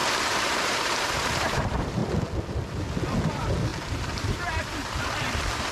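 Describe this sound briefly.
Heavy rain pouring down in a severe thunderstorm.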